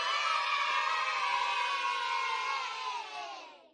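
A group of children cheering and shouting together, one held cheer of many voices that fades out near the end.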